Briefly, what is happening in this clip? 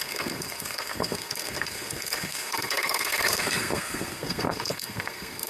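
Brake caliper and pads being worked free by gloved hands with a screwdriver: scattered metal clinks and clicks.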